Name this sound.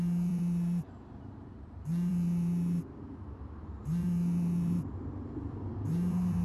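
mobile phone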